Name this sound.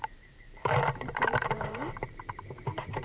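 footsteps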